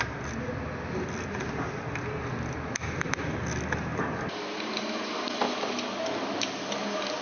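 Snap-on hand ratchet working the water pump bolts: scattered light metal clicks and taps, with a quick cluster of sharper clicks about three seconds in.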